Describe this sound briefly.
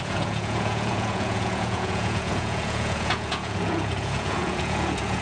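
Allis-Chalmers WC tractor's four-cylinder gas engine running steadily at idle.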